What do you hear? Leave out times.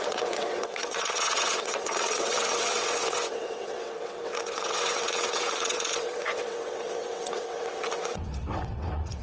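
Socket ratchet clicking and scraping as the 18mm brake caliper carrier bolts are undone and wound out.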